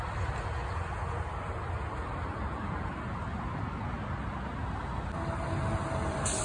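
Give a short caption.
Steady highway traffic: cars and heavy trucks passing at speed, a continuous rush of tyre and engine noise.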